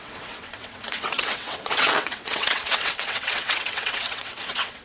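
Paper being handled: a run of quick, irregular crinkling rustles that starts about a second in, is loudest about two seconds in, and stops near the end.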